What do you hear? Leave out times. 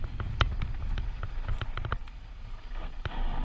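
Full-suspension Santa Cruz Nomad mountain bike rattling down a rough, rocky dirt singletrack: tyres crunching over dirt and stones with dense clicks and knocks from the bike, over a low wind rumble on the helmet-camera microphone.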